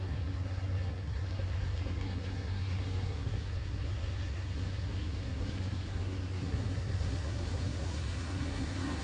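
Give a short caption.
Canadian Pacific diesel freight locomotives approaching with a steady low engine rumble.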